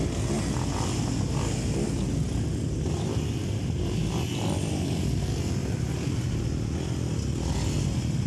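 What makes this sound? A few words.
motorcycle engine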